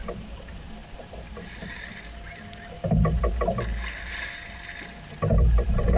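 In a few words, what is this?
boat hull water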